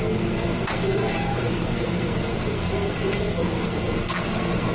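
Fried eggs going into a kadai of egg-curry gravy and being stirred with a metal spatula, with a low sizzle from the gravy and a few sharp clinks of metal against the aluminium pan, over a steady low hum.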